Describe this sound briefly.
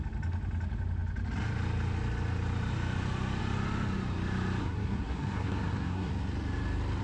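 Off-road vehicle engine running at a steady low drone.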